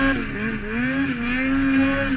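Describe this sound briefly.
Turbocharged Ski-Doo 850 two-stroke snowmobile engine working hard in deep, heavy snow.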